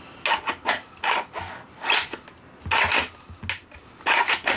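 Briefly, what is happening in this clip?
A 3D-printed Talon dart magazine being pushed into and released from a foam-dart blaster's mag well: an irregular series of about eight plastic clacks and short sliding scrapes as the mag latch catches and lets go.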